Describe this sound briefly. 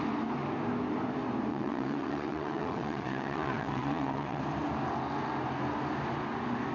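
A pack of BriSCA F1 stock cars with V8 engines running loud and continuous around the track. The engine notes rise several times as cars accelerate.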